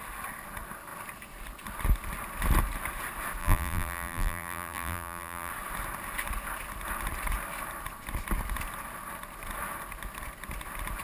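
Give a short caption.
Steel hardtail 29er mountain bike rolling over a rough dirt singletrack, with wind on the microphone. Irregular thumps and rattles come as it rides over ruts and rocks.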